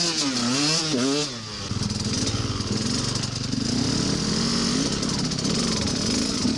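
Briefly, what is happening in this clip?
Enduro dirt bike engine heard from on board the bike, its pitch rising and falling over and over as the throttle is worked on a rough trail.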